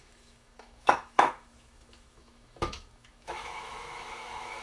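A few sharp knocks, two close together about a second in and another near three seconds, then a KitchenAid stand mixer's motor switches on and runs steadily, mixing a thick cake batter.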